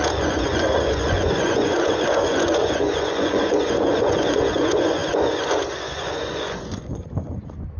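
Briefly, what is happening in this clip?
Cordless drill spinning a paint-stripping attachment against the rusty steel of a car body panel, a continuous harsh scraping with the motor's hum underneath.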